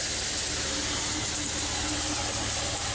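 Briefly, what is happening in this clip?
A 24 by 16 HD hammer mill and its discharge conveyor running steadily while grinding spent shotgun shells, knocking the brass bases off the plastic hulls. It makes a constant high hiss over a low drone.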